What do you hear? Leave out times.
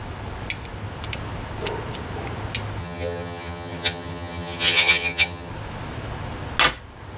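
Metal clicks, clinks and taps of a screwdriver and small carburetor parts being handled on a metal sheet pan.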